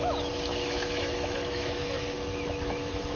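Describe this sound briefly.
Outdoor bush ambience: scattered short bird chirps and calls over two steady faint hum tones.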